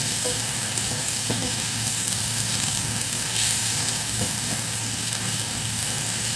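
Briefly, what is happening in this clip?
Soy-ginger sauce bubbling at a rolling boil in a frying pan: a steady sizzling hiss. A few sharp knocks cut through it.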